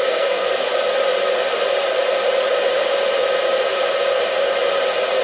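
Hair dryer running steadily with its heater on: an even blowing rush with a constant motor tone.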